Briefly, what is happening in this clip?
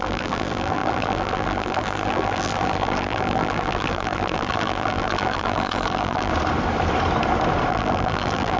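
Vehicle cabin noise while driving on a gravel road: the engine hums steadily under the rumble of tyres on gravel, with scattered clicks and rattles.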